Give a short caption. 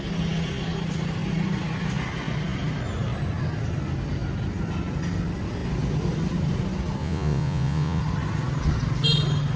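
A motor vehicle engine running, a steady low hum that gets gradually louder.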